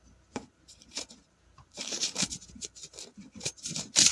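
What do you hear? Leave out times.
A few sharp clicks.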